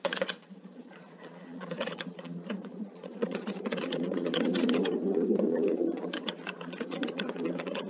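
Typing on a computer keyboard: rapid, irregular key clicks, with a low murmur underneath from about one and a half seconds in.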